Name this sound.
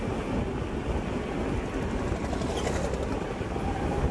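wind and road noise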